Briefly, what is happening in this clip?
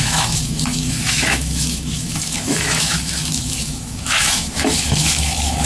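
Foam hearts being tipped from a plastic cup onto slime and worked into it, making faint crinkling and crackling with many small clicks.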